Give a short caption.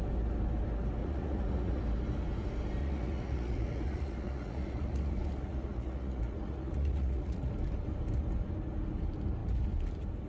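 Car driving on city streets: a steady low rumble of engine and tyre noise, with a few faint ticks scattered through it.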